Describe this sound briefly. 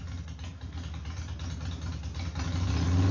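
Motorcycle engine idling with throttle blips.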